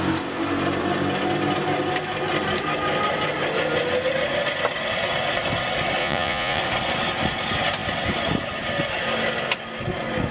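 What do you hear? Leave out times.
Electric sugar cane juicer's motor running with a steady hum.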